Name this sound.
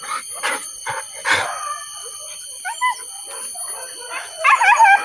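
dog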